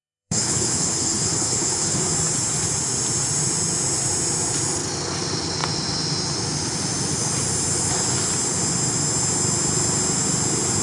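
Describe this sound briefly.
Dense, high-pitched insect chorus.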